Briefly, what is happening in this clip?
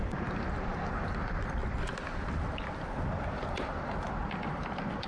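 Wind rumbling on the microphone, with a run of sharp clicks and knocks as a bait bucket's rope and metal snap clip are handled against a plastic kayak hull. The clip's spring is broken.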